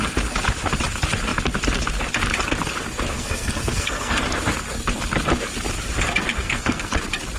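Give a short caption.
Mountain bike riding down a rough, rocky and rooty trail: a fast, irregular run of knocks and rattles from the bike over the rough ground, with low wind rumble on the camera's microphone.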